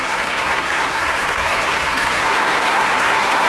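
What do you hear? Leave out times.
Theatre audience applauding steadily.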